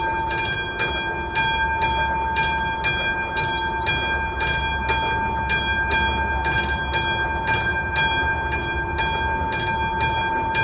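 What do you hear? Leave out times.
Electromechanical warning bell of an AŽD 71 level-crossing signal ringing in a fast, even stream of strokes, the warning that a train is approaching.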